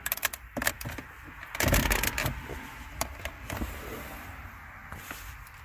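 Clicks and scrapes of an aluminium knob cover ring being pressed and worked by hand onto a tight-fitting climate-control knob. The clicking is densest in the first second, with a louder rub about two seconds in, then fainter handling clicks.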